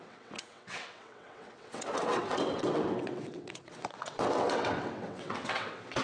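Irregular clicks, knocks and scraping of metal parts and tools being handled, with two louder stretches of scraping, about one and a half seconds in and again about four seconds in.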